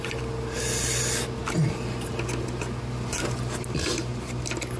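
Flathead screwdriver working at the plastic locking tabs of ignition coil connectors: scraping and a few sharp clicks and knocks, the loudest about three and a half seconds in, with a short hiss about half a second in.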